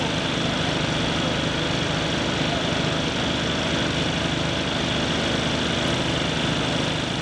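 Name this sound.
engine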